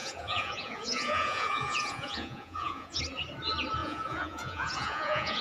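Small birds chirping: many short, high calls, overlapping and scattered throughout.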